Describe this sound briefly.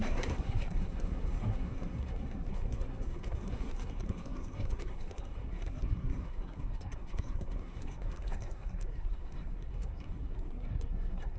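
Engine and road noise of a moving vehicle heard from inside its cab.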